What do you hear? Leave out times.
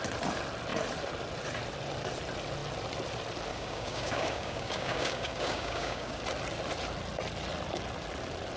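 Water spinach being stirred with a wooden spoon in a metal pot of hot broth: a steady rustling hiss, with a few sharp knocks of the spoon against the pot.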